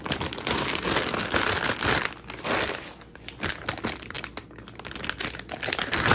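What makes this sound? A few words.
plastic bag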